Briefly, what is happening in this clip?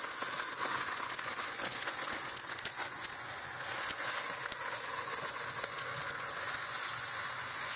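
Sliced onions sizzling steadily in hot oil in a stainless steel wok, with crackles and the ladle scraping against the pan as they are stirred.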